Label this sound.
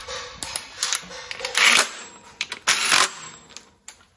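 hand tools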